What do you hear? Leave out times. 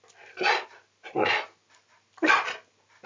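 Husky 'talking'.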